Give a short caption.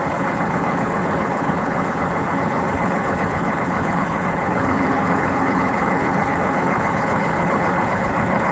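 SNCF X73500 diesel railcar arriving at the platform.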